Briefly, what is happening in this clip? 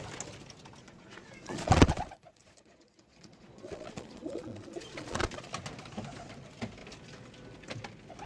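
Domestic pigeons cooing over and over.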